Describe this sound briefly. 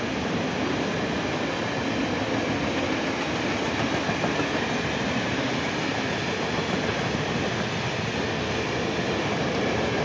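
Freight train of open-top wagons passing at speed, its wheels clattering steadily on the rails.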